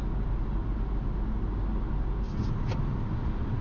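Steady road and tyre noise inside the cabin of a 2023 Dodge Hornet GT cruising at highway speed on 20-inch wheels with thin tyres. The noise is heaviest at the low end, and a few faint ticks come between two and a half and three seconds in.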